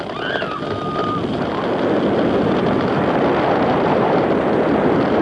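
On-ride sound from the front seat of a Bolliger & Mabillard steel roller coaster in motion: a steady rush of wind and track noise, with a brief high squeal or cry that rises and then holds, about half a second in.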